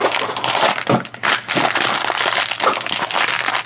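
Plastic blind bag crinkling and crackling as hands pull it from its cardboard carton and work it open, a dense run of sharp crackles.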